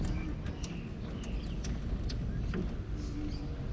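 A few sharp clicks and knocks of handling at a stainless steel sink and its tap, with no water flowing because the supply is off, over a steady low rumble.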